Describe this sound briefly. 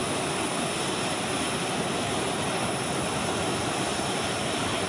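Boeing 737 Classic's CFM56-3 turbofans running at taxi power: a steady jet rush with a high fan whine.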